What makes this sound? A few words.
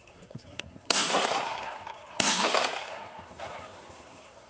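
shotgun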